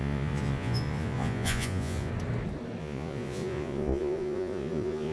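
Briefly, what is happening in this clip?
Sandstorm wind rushing steadily past an open window.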